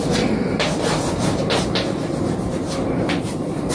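Chalk writing on a chalkboard: a series of short strokes as an arrow and letters are drawn.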